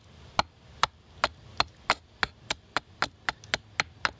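Quick, steady strikes of a CRKT Birler carving axe shaving the corners of an upright oak handle blank on a stump. There are about fifteen sharp chops, roughly three a second, and they come slightly faster toward the end.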